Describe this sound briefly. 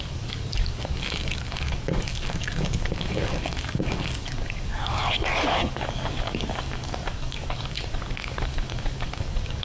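Close-miked eating: crunchy bites of fried snacks and steady chewing. Many small mouth clicks run throughout, with a few sharper clicks now and then.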